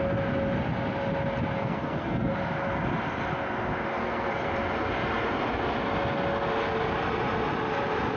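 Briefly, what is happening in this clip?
Airbus A321neo's twin Pratt & Whitney geared turbofans running as the airliner taxis.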